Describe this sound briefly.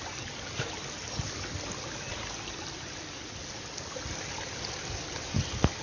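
Small woodland creek trickling over rocks, a steady running-water sound.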